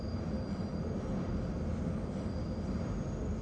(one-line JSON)
{"date": "2010-09-07 14:15:00", "description": "Trains and pigeons in Queens, New York.", "latitude": "40.75", "longitude": "-73.94", "altitude": "4", "timezone": "Europe/Berlin"}